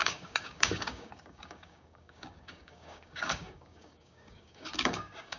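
Handling noise from a self-contained breathing apparatus: a few separate knocks and scrapes as the air cylinder is slid into the backpack frame and lined up. The loudest knock comes about a second in.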